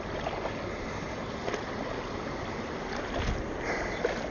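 Steady rush of water spilling over the edge of a concrete low-water bridge, with a few faint ticks and a couple of low bumps near the end.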